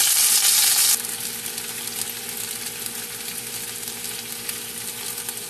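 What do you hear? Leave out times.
Thin-cut potato strips frying in hot oil in a wok just after going in: a steady sizzle with light crackling as they are stirred with a wooden spatula.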